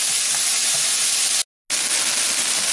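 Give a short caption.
Diced potatoes, onion and serrano chile sizzling steadily in hot oil in a nonstick frying pan, with scattered light clicks of a wooden spoon stirring against the pan.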